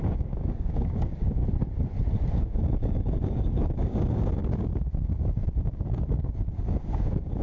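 Squall-force wind buffeting the microphone: a loud, unbroken low rumble that swells and drops with the gusts.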